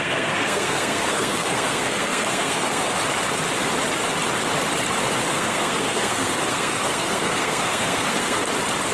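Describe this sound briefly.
A shallow stream running over rocks and gravel: a steady rushing of water.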